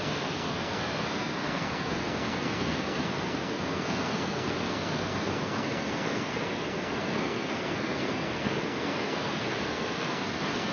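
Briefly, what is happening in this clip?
Ocean surf: a loud, steady rush of waves breaking and washing in.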